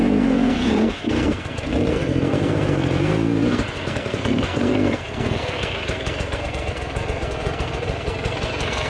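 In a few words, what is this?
dirt bike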